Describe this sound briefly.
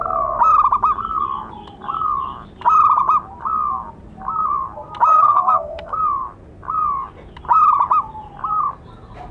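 Zebra dove (perkutut) cooing.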